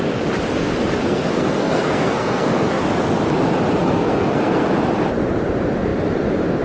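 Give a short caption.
Sea surf breaking and washing up over a sandy beach in a steady rush.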